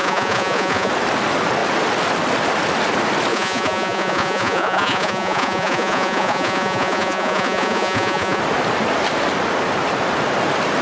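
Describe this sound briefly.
Shallow river flowing steadily over stones and boulders, an even rushing of water with no break.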